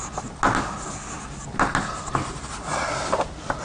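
Chalk writing on a blackboard: a few sharp taps about half a second in and just before two seconds, then a softer scratching stretch near the end.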